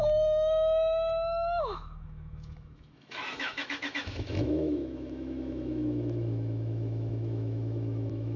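A held tone slides down in pitch and stops about a third of the way in. Then a 3rd-gen Acura TL's V6 is started: the starter cranks with rapid pulsing for just over a second, the engine catches with a short flare and settles into a steady idle heard from the dual exhaust.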